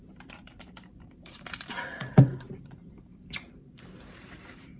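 Close-up table-top handling noises: a run of small clicks and some rustling, one loud thump a little before midway, a sharp click about a second after it, then a faint steady rustle.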